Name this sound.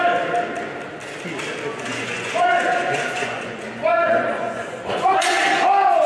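shouting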